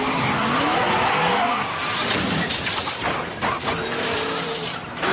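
Car engines revving up and down in a high-speed chase, with tyres skidding and squealing on the road.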